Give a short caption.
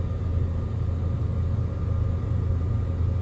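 Steady low drone of a light aircraft's engine and propeller in level flight, heard from inside the cabin.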